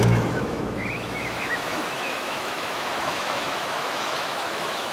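A car's low road rumble ends within the first second and gives way to a steady outdoor hiss of sea surf and wind, with a few short high chirps a second or two in.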